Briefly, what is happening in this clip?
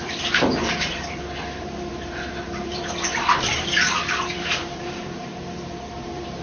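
Water sloshing and splashing in a bathtub as a person moves in it, in a few short bursts over a faint steady hum.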